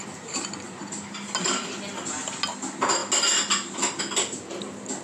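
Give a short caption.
Metal fork clinking and scraping against an oyster shell and a ceramic plate while prying out an oyster: a run of irregular sharp clinks and scrapes.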